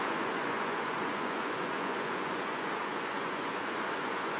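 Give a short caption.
Ocean surf washing onto a wide sandy beach: a steady rushing noise.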